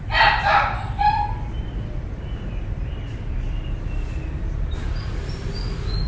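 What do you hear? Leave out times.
A kitten meowing.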